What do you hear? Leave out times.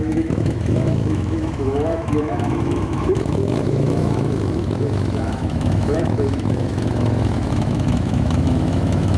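Harley-Davidson cruiser motorcycle revving up and down repeatedly in the burnout area.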